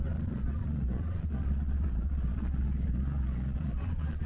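Street traffic: motorcycle engines running in a steady, loud low rumble.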